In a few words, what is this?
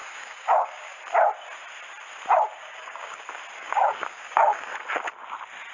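dog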